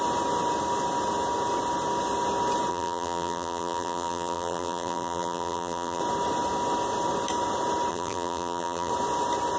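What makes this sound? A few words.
background noise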